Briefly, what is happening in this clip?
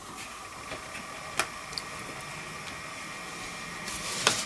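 A few sharp clicks and taps from a small plastic-and-alloy laser star projector being handled.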